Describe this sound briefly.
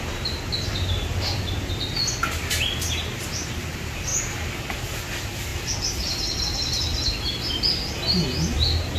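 Small birds chirping repeatedly, short high calls scattered throughout, over a steady low background rumble.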